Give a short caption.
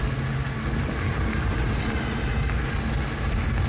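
Steady low rumble of wind and movement noise on the microphone as it travels along a trail.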